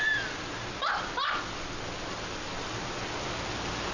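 Heavy rain pouring onto a flooded street, a steady hiss. Over it, three short high-pitched whoops from a person: one right at the start and two quick ones about a second in.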